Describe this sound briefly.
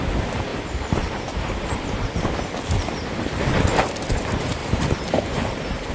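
Footsteps of boots tramping along a wet, muddy track, a steady run of soft thumps, mixed with cloth rustling close to the microphone.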